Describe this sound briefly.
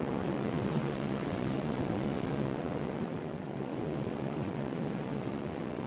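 Ocean surf washing onto a sandy beach: a steady, even rushing of waves, with wind.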